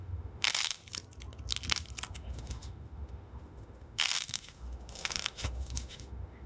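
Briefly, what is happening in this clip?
Hands squeezing, poking and tearing slime, with crisp crackling and crunching in irregular bursts and short pauses between them.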